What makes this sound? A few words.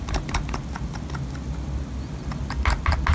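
pigment tube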